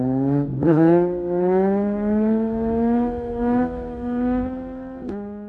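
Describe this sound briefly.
Yamaha MT-09 SP's 890 cc inline three-cylinder engine and exhaust under acceleration, heard from the rider's seat.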